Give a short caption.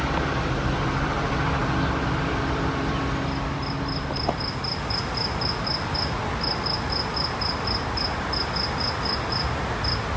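An insect chirps in short, high, evenly pulsed trills of several beats each over a steady low rumble.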